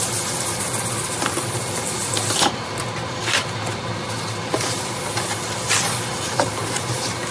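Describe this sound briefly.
Hand sanding a plastic lightbar lens with a sanding pad.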